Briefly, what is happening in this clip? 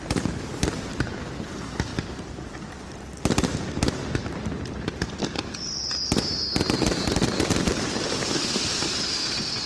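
Fireworks display: a steady run of bangs from bursting shells with crackle between them.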